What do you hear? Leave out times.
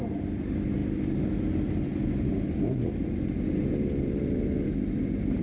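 Motorcycle engine heard from the rider's seat, a 2006 Honda CBR600RR inline-four, running at low road speed. Its revs dip and rise a few times.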